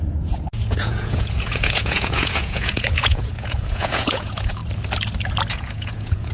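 Water splashing and sloshing in rocky shallows in a run of quick, irregular splashes as a released largemouth bass thrashes on the wet stones and swims off.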